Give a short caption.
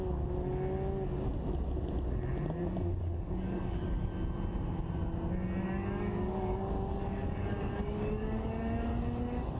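Mazda RX-7 rotary engine running hard on track, its pitch climbing through the gears and dropping back at several shifts and lifts, over steady road and wind rush.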